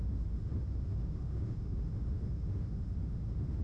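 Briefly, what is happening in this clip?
Steady cabin roar of a Boeing 777 in flight just after takeoff: engine and airflow noise heard from inside the cabin, deep and even throughout, with a faint steady high whine above it.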